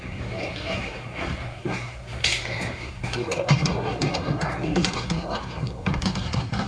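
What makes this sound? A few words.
spoon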